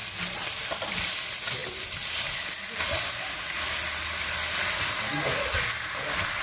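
Raw chicken pieces sizzling in a hot non-stick wok, a steady frying hiss as more pieces are dropped in.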